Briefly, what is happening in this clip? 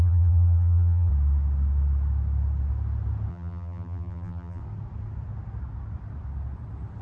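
Subaru Outback's 2.5-litre flat-four boxer engine pulling under load as the car climbs a dirt slope.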